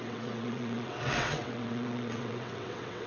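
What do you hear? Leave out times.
Industrial overlock machine stitching fabric in short bursts, five runs in all.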